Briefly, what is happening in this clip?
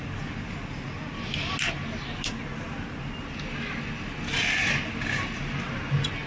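Small handling noises from wiring and plastic parts being handled: rubbing and scraping in short bursts.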